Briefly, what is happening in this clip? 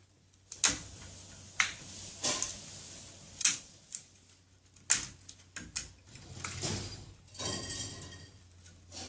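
Amazon parrot chewing at twigs with its beak: a run of irregular sharp clicks and snaps.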